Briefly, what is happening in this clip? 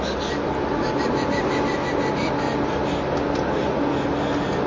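Steady rushing fan noise from racks of Crown power amplifiers.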